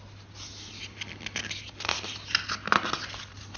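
Glossy paper pages of a booklet being turned by hand: a run of short rustles and crinkles, loudest a little after one and a half and two and a half seconds in.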